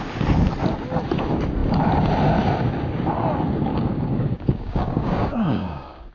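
Wind rushing over the camera microphone and a snowboard scraping and carving through snow on a fast descent. The noise dies away near the end as the board slows.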